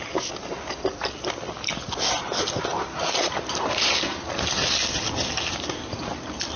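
Close-miked chewing of a mouthful of food: a run of wet mouth clicks and lip smacks, the loudest about halfway through.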